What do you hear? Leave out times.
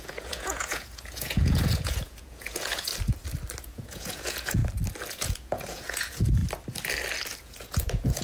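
Slime being pressed and folded by hand. First blue slime studded with foam beads gives dense crackling and popping, with a few soft low thumps.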